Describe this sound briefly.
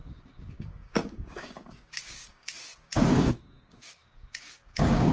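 A series of short bursts of flame blown over the fresh spray-paint surface, each a hissing whoosh.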